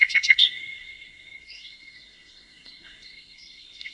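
Small birds singing: a quick run of loud high chirps in the first second, then fainter scattered chirps and whistles.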